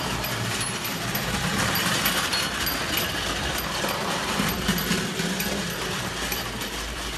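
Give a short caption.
Marx tin toy trains running on tinplate track: a steady metallic clatter of wheels on rails with fast, regular ticking.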